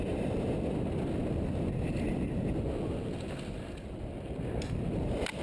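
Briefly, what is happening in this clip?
Mountain bike rolling downhill on a dirt and gravel trail: a steady rush of wind on the microphone and tyre rumble, with a few sharp clicks and rattles from the bike.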